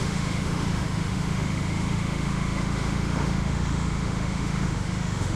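Motorcycle engine running steadily while riding, with a steady rushing noise over it.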